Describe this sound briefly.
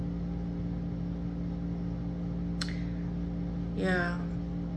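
A steady low hum of several fixed pitches runs through a quiet room.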